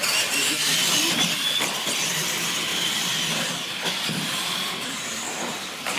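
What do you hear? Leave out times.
R/C monster trucks accelerating flat out on concrete: a steady high electric-motor and gear whine over tyre noise, with scattered knocks as the trucks bounce over the launch ramps.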